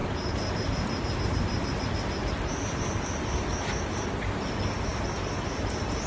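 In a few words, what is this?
cricket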